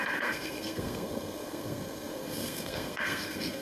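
Chalk on a chalkboard: a quick run of short tapping strokes, as a dashed line is drawn, in the first half-second, then one sharper chalk stroke about three seconds in.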